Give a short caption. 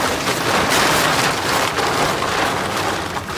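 Plastic tarp rustling and crinkling as it is dragged off a machine.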